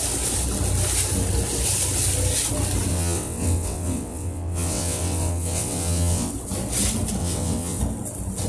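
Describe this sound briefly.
Disposable plastic gloves crinkling as hands press potting soil around a succulent in a glass bowl terrarium. The rustling comes in irregular bursts with short pauses, over a low steady rumble.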